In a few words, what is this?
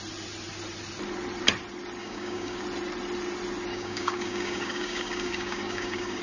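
frying food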